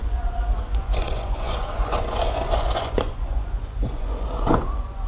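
Plastic parcel wrapping scraped and poked with a pointed tool to tear it open: a scratchy rustling for about two seconds, with a few sharp clicks, over a steady low hum.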